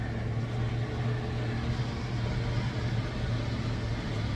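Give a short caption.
Pickup truck engine running at low speed, heard from inside the cab.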